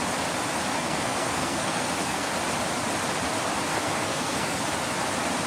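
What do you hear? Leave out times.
Mountain creek rushing over boulders in whitewater rapids: a loud, steady, unbroken rush of water.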